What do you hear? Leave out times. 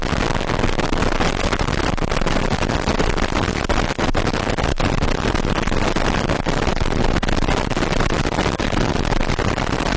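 Steady, loud rushing noise picked up by the RC Mustang's onboard FPV camera in flight, with no distinct motor tone in it.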